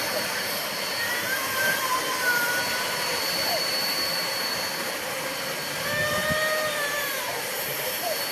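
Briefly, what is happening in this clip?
Steam locomotive being turned on a powered roundhouse turntable: a steady loud hiss with a thin high whine through it, and short rising-and-falling squeals a dozen or so times as the turntable swings round.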